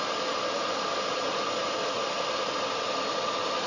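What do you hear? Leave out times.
Electric hair dryer running steadily, a rushing blow of air with a thin motor whine.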